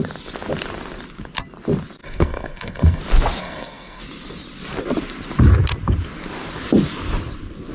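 Fishing gear being handled in a plastic kayak: a baitcasting rod and reel making a few sharp clicks and dull knocks against the boat, spread irregularly over several seconds.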